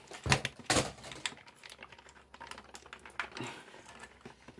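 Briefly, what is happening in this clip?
Plastic and cardboard toy packaging being handled as an action figure is worked out of its box: irregular clicks, taps and light rustles.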